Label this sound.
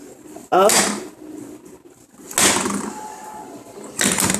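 fidget spinner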